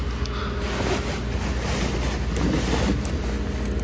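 A faint steady electrical hum from a running iMac G3 CRT computer, with a few faint clicks.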